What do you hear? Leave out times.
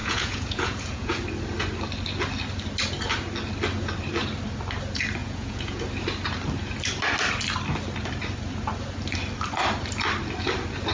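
A person eating a salmon and shrimp salad: quiet chewing with occasional light clicks of chopsticks against the plate.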